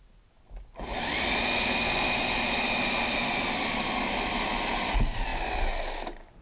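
Cordless drill spinning up with a rising whine and running at steady speed for about five seconds, boring into the plastic liner lock strip on the timber pond wall, with a knock near the end before it stops suddenly.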